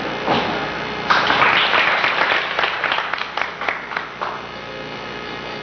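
A small group clapping for about three seconds, loud at first and then thinning out, after a single thump about half a second in from a gymnast landing a skill on a balance beam.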